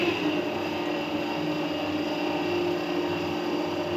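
TRAK 1845RX CNC lathe running a program, its spindle turning while the tool cuts the bar: a steady machine hum with a high whine. The pitch dips slightly just as it begins.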